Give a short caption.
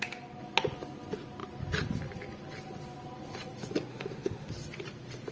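Scattered light clicks and taps of plastic containers, lids and a metal spoon being handled.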